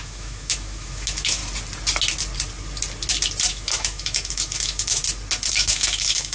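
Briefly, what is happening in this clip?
Mustard seeds spluttering in hot oil in a kadai, a stream of sharp little pops and crackles that come more thickly as the seeds heat. This is the tempering stage, where the popping shows the oil is hot enough and the seeds are cracking open.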